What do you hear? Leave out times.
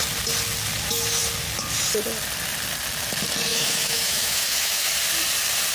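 Onion-and-spice masala sizzling hard in an aluminium kadai as a metal spatula scrapes and stirs it, with a scattering of clicks.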